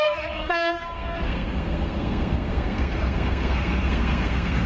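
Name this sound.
freight train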